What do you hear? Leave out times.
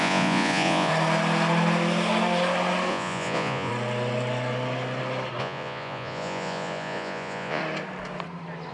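Rally car engines at full throttle on a tarmac stage. The pitch climbs through each gear and drops sharply at the shifts and lifts, several times over.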